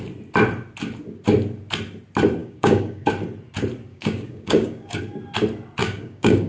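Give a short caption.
A long pestle pounding chutney paste in a stone mortar.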